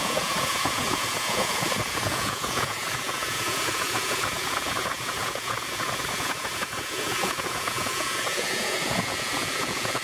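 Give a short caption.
GAZ-21 heater blower driven by a 197.3730 electric heater motor running at full 12 V, a steady rush of air with motor hum.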